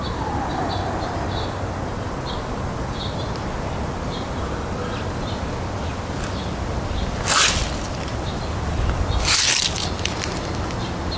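Outdoor ambience: short, faint, high chirps repeating over a steady low background rumble, broken by two loud, brief bursts of noise about seven and a half and nine and a half seconds in and a click near the end.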